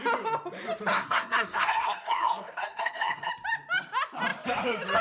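People laughing hard, in quick repeated bursts, with a word or two mixed in.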